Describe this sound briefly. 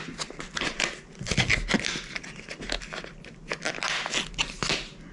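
A plastic packet crinkling and tearing as it is opened by hand and a silicone ring is pulled out.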